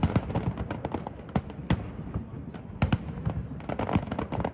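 Aerial firework shells bursting in rapid succession: a dense run of sharp bangs over a continuous low rumble. The bangs are thickest in the first half-second and again from about three seconds in.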